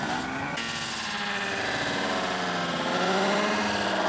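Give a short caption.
Two-stroke snowmobile engines revving high as the sleds take off and land, their pitch climbing and falling several times.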